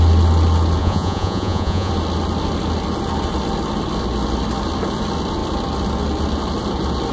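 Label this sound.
hum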